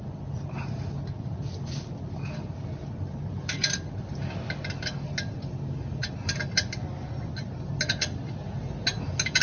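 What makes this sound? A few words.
wrench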